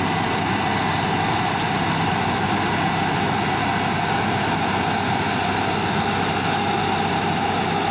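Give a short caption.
Claas Lexion 750 combine harvester running steadily while cutting barley: engine and threshing machinery in one even drone, with a faint steady whine above it.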